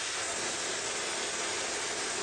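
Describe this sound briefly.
Cutting torch hissing steadily as it cuts the ends of steam locomotive boiler flue tubes, the hiss shifting briefly a few times.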